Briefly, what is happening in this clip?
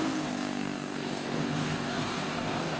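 A pack of flathead racing karts' small single-cylinder engines running hard, their drone swelling and bending in pitch several times as the karts pass close by.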